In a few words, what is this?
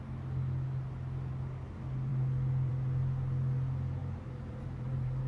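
hum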